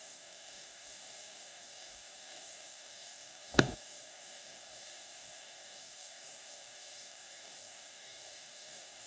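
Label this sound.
plastic device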